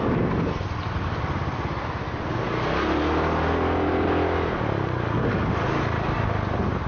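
Motorcycle engine running while riding, with wind noise over the microphone. A heavier engine note swells for a second or two about three seconds in.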